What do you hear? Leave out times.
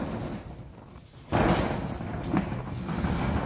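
A corrugated steel roll-up storage-unit door being unlocked and raised.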